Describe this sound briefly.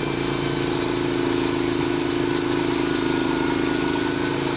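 LogMaster LM1 bandsaw mill running, its engine driving the band blade as the saw head is pushed through a pine log.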